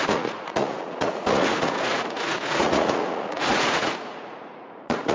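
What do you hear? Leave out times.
Lesli 'I Love Mama' compound firework battery firing shot after shot.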